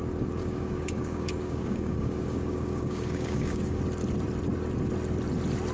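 A boat's engine runs with a steady hum, with wind on the microphone. Two short clicks come about a second in, and water splashes about halfway through.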